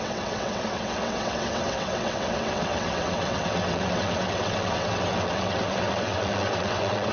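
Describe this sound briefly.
N scale BB 15000 model locomotive's electric motor and gearing running on a rolling-road test stand at about 10 volts.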